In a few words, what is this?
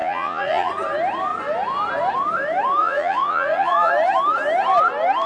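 siren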